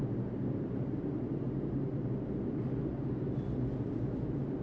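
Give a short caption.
R142 subway train standing at the platform, its onboard equipment humming steadily.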